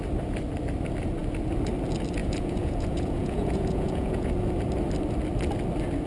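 Wind buffeting the microphone over a steady low rumble, with a faint, nearly steady hum: the road noise of a slow-moving vehicle.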